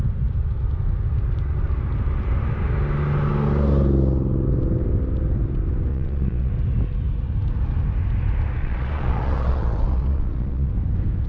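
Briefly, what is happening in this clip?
Steady low rumble of wind on a bicycle-mounted camera's microphone while riding.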